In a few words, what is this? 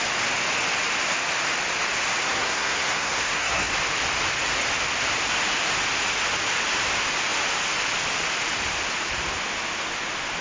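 water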